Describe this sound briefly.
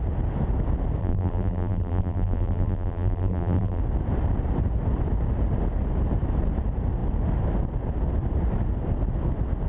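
Steady low rumble of wind buffeting and road noise in an open-top convertible cruising at highway speed.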